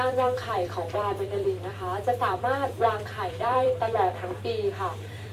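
A woman speaking Thai through a microphone, over a steady low hum.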